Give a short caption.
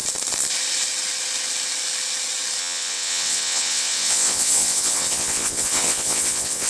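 High-voltage arc from a 555-timer-driven flyback transformer, drawn through the air between two wire electrodes: a continuous crackling hiss, with a faint steady whine underneath.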